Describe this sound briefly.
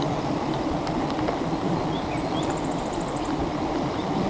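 A dense swarm of wild bees buzzing steadily around an exposed comb.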